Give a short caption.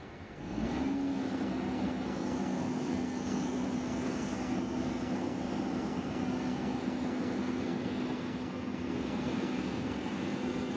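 Mobile crane's diesel engine running.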